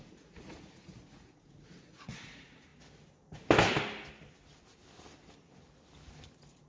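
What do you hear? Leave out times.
A corrugated steel roll-up storage-unit door being unlocked and raised.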